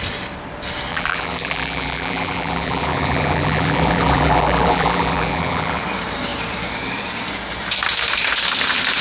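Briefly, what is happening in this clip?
Aerosol primer spray can hissing steadily as a coat of primer is sprayed over a steel wheel rim.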